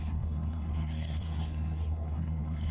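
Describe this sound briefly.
Outboard engine of a small fishing boat idling with a steady low hum, while a baitcasting reel is cranked in three short spells of higher whirring as a fish is reeled up.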